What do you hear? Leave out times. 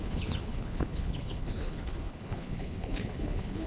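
Outdoor rural background noise with birds calling.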